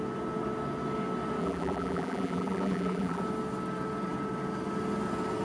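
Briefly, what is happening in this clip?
Heavy diesel machinery running steadily, with a steady whine over the engine drone, as mobile cranes hold and lift a locomotive.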